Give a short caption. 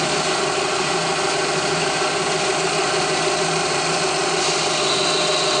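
Small milling machine's spindle motor running steadily, turning a cork-faced engine-turning tool charged with pumice powder against an aluminium sheet.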